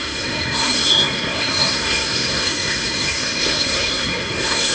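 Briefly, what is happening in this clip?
Freight train rolling past, its wheels squealing in high steady tones.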